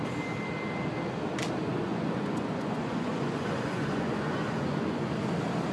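Steady city traffic noise, broken by a few sharp clacks, one about a second in and two close together near the end, from the Evzone guards' hobnailed shoes striking the pavement in their ceremonial step.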